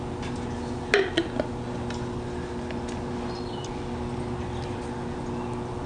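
Wooden spoon stirring in a glass mug of tea, knocking lightly against the glass three times about a second in, over a steady low hum.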